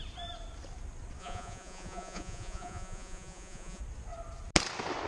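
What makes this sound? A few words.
shotgun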